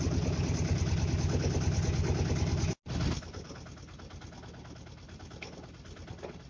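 An engine running steadily with a rapid, even low pulsing. It cuts off about three seconds in and resumes at once, much quieter.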